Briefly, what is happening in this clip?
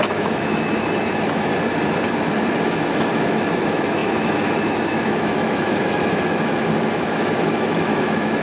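Mahindra tractor's diesel engine running steadily under load, driving the hydraulics of a Titan BK215 three-point backhoe as it digs, with a steady high whine over the engine noise.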